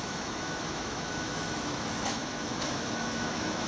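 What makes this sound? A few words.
electric locomotive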